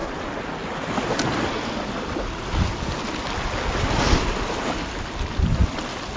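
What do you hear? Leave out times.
Sea waves washing on a rocky shore, with gusty wind buffeting the microphone in a low rumble.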